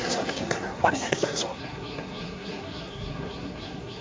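A bird calling: a run of short, high chirps repeated about four times a second through the second half. Before it come soft voice noises and a few sharp clicks.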